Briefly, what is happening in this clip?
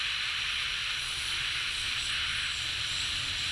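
2009 Arctic Cat Z1 Turbo snowmobile's 1,056 cc turbocharged four-stroke engine running under throttle at riding speed.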